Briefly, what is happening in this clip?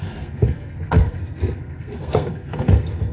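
Several scattered soft knocks and bumps of objects being handled, at irregular intervals over a low background.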